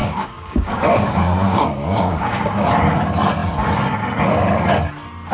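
Dogs growling as they play tug-of-war over a rope toy, a low continuous rumble that breaks off briefly about half a second in and again near the end.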